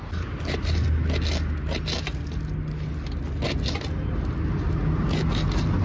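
A kitchen knife cutting fresh parsley on a steel tray: irregular crisp cuts with clicks where the blade meets the metal, over a steady low rumble.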